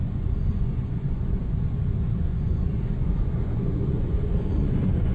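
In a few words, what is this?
car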